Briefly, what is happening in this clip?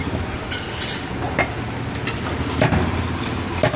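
Heavy butcher's knife chopping mutton on a wooden log block.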